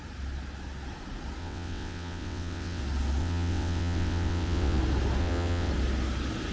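Road traffic on a wet city street: a steady hiss of tyres and engine rumble that swells as a vehicle passes close, from about halfway through, then eases off near the end.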